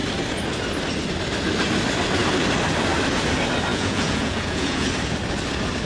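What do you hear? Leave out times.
Freight cars of a manifest train rolling past at speed.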